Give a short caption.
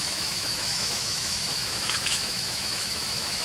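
Steady, high-pitched insect chorus droning without a break, with a few faint clicks.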